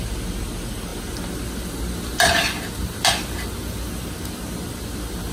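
A serving utensil knocks twice against the dishes, about a second apart, as cooked food is scooped onto a plate. The first knock is the louder, over a faint steady background.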